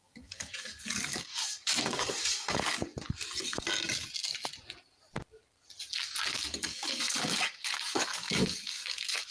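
Irregular crunching, crackling and rustling of dusty debris and objects being handled, broken by short silent gaps, with one sharp click about five seconds in.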